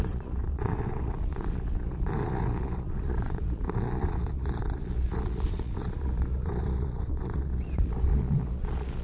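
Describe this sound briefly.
Ginger tabby cat purring steadily while being stroked, the purr coming in regular repeated swells; the cat is purring with pleasure at the petting.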